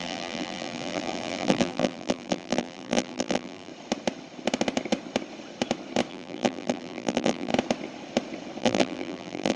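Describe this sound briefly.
Fireworks exploding.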